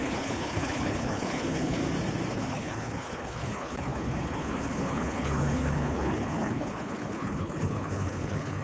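Steady background rumble of motor traffic under a constant hiss, with the low rumble rising and falling.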